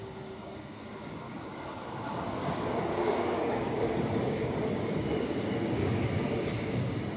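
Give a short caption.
Queensland Rail electric multiple-unit trains (an SMU and an NGR) arriving.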